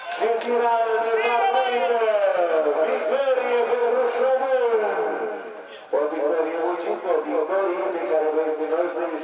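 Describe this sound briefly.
Voices shouting and cheering in long, loud yells that slide up and down in pitch, celebrating a goal just scored.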